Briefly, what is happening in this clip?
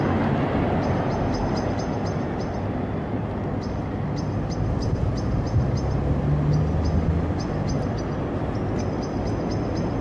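DB class 185 electric locomotive hauling a freight train, approaching slowly from a distance.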